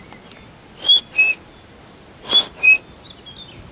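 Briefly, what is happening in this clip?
A man whistling short, high notes through pursed lips in imitation of a bird's call: three single notes.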